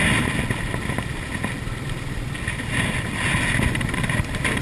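Wind on the microphone and water around a small boat, with a single sharp click a little under four seconds in.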